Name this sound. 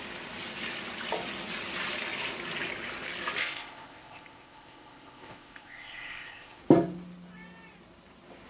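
sizzling food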